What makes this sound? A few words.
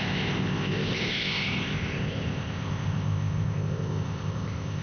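vehicle engine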